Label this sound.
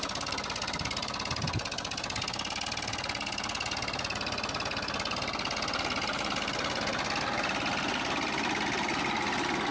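tractor engine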